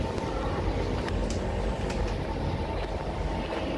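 Carriage noise of a Siemens C651 metro train heard from inside the car: a steady low rumble with faint steady tones and a few light clicks.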